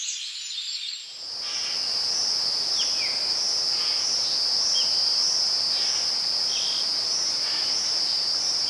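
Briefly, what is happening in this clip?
Tropical forest ambience: a loud insect chorus with a steady pulsing high trill.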